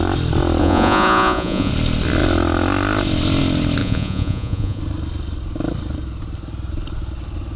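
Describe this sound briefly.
A trail motorcycle's single-cylinder engine runs continuously, picked up by a helmet camera.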